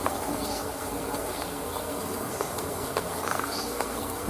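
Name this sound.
outdoor ambience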